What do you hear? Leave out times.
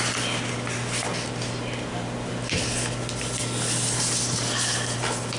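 A sheet of printed paper being folded and creased by hand: soft rustles and scattered short crinkles and taps as the folds are pressed flat, over a steady low hum.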